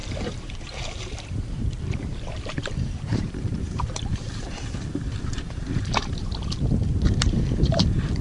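Wind noise on the microphone, growing louder near the end, with scattered light clicks and ticks from handling a baitcasting rod and reel.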